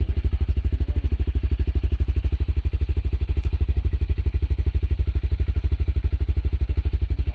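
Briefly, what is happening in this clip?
Honda CRF250L's single-cylinder four-stroke engine idling steadily, a fast, even beat that holds at one speed without revving.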